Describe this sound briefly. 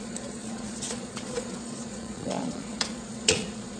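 Irregular light clicks and rattles of a hard plastic microwave part being handled and fitted.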